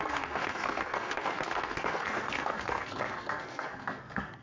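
Audience applauding in dense clapping that thins out and fades near the end.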